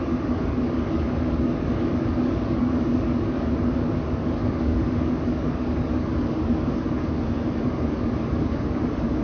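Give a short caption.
Montreal Metro Azur (MPM-10) rubber-tyred train running at speed through the tunnel, heard from inside the car. A steady rumble of the running gear carries a hum of several steady motor tones.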